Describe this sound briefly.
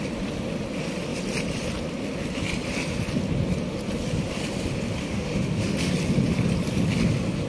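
Steady rush of fast-flowing, turbulent river water below a gated barrage.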